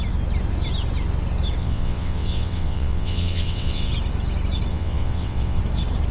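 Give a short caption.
Many birds chirping and singing over a steady low rumble.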